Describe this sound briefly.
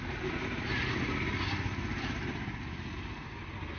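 Steady roadside traffic noise, with motorcycle engines running.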